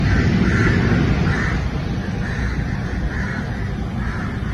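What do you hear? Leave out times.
A crow cawing over and over, a series of short harsh calls, with a steady low rumble underneath.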